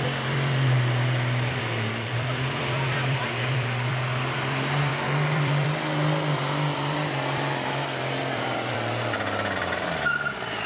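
A Case super farm pulling tractor's turbocharged diesel engine running flat out under load as it drags the weight sled, loud, with a wavering note and a strong hiss. Near the end the engine note falls in pitch as the pull winds down.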